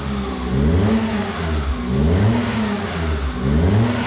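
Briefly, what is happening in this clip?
Perodua Axia 1.0-litre three-cylinder engine breathing through a new full stainless-steel exhaust system with custom downpipe. It idles steadily.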